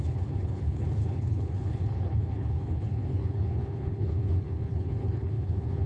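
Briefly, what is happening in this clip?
Cabin noise inside an Airbus A319 airliner on approach.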